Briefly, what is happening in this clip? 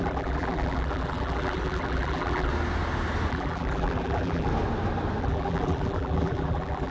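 Steady running noise of a vehicle in motion: a low hum under an even rushing noise.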